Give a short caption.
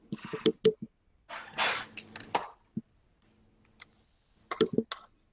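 Handling noise picked up by a video-call microphone.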